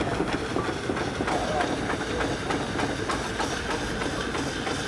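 Steam machinery of the Crossness beam pumping engine at work: a steady hiss of steam under irregular clanks and clicks from the moving gear.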